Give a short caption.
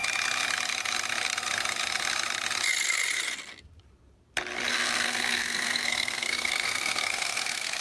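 Angle grinder running at reduced speed, fed through a series capacitor (the larger of two) that limits its motor speed.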